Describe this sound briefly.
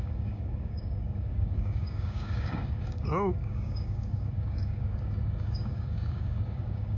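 Range Rover Sport (L320) engine running low and steady as the SUV crawls over rocks and ruts, getting a little louder in the later part.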